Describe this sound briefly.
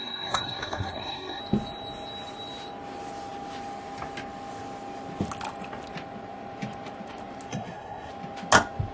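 Hot glass canning jars being lifted out of a water-bath canner with a metal jar lifter and set down on a towel-covered wooden bench: scattered clicks and knocks of metal tongs against glass and jars against wood.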